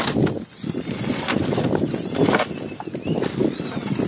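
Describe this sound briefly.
Seaweed being stripped by hand from its rope, the rope pulled through a small hole in a wooden post.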